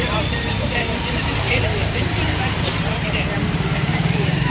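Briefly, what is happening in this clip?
Low, steady rumble of road traffic engines under the indistinct overlapping chatter of a crowd.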